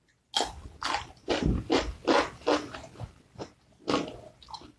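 Close-up crunching of a bitten slice of fresh cucumber being chewed, crisp crunches at about three a second that thin out toward the end.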